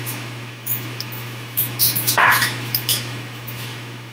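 Trading card handled and slid into a rigid plastic toploader: faint scattered plastic clicks and light scrapes, with one louder brief brushing sound about two and a half seconds in.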